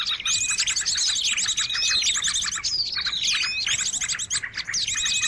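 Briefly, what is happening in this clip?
A dense, noisy mix of many small songbirds chirping and trilling at once: quick high chirps, repeated falling whistles and rapid buzzy trills overlapping without a break. It is a 'burung ribut' bird-lure track, a busy chorus of songbirds used to draw wild birds in.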